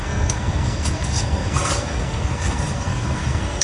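Steady low rumble of outdoor street noise. Over it come a few brief soft sounds of noodles being eaten from a bowl, and near the end a sharp click as a ceramic bowl is set down on the wooden table.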